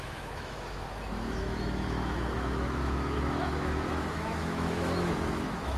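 GE C30-7 diesel locomotive approaching at the head of a freight train: a steady low engine rumble with a pitched drone that grows about a second in and holds.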